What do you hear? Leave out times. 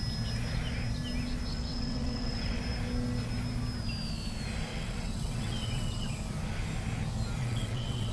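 AXI 400-size 980KV brushless motor and 9x6 slow-fly propeller of an electric foam RC biplane, whining thinly overhead. The whine rises and falls in pitch with the throttle, over a steady low rumble.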